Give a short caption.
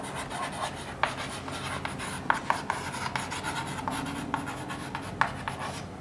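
Chalk writing on a chalkboard: scratchy strokes with frequent sharp taps as letters are written out.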